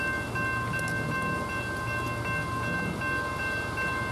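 Railroad grade-crossing bell ringing steadily in a regular repeating rhythm, with a low rumble underneath as a train approaches the crossing.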